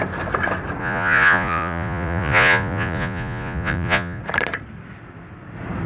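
Cat eating from a ceramic bowl, with chewing and several sharp clicks against the bowl, the loudest around the middle and shortly after.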